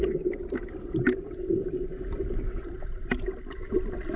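Underwater sound heard through a submerged GoPro in a swimming pool: muffled churning water and bubbling, with scattered small clicks and taps.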